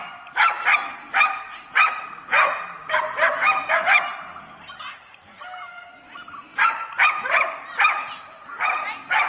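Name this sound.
dog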